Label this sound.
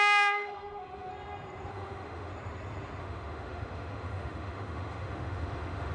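train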